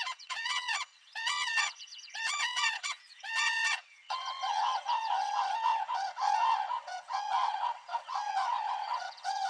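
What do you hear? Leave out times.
Common cranes calling.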